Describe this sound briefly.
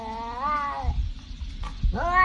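Domestic cat yowling in long drawn-out calls.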